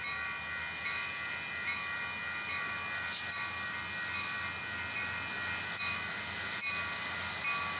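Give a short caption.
Railroad crossing bell ringing rapidly and steadily as a Union Pacific freight train comes through the crossing. The rumble and rattle of the locomotives and freight cars builds up under the bell.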